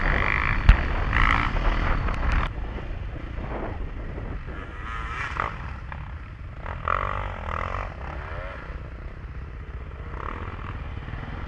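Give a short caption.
KTM trail bike's engine running as the bike is ridden along a dirt track, heard from the rider's helmet.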